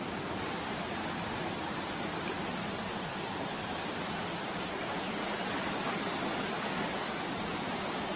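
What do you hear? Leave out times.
The Sapta Koshi River in flood at danger level, its silt-laden water rushing and churning past the barrage piers in a steady, loud rush.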